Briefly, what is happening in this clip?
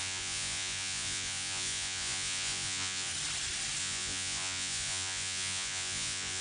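Ice blown through a large ribbed hose into a boat's fish hold: a steady rushing hiss.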